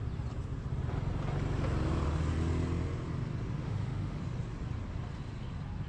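Street traffic: a motor vehicle's engine passes close, loudest about one and a half to two and a half seconds in, over a steady low rumble of road noise.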